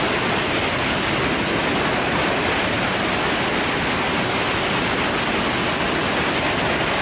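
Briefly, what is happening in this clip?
Steady rush of freefall wind over the camera's microphone during a skydive, an unbroken even hiss.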